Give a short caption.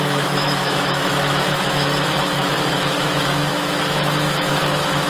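Hubsan quadcopter's motors and propellers humming steadily in flight, as picked up by the drone's onboard camera.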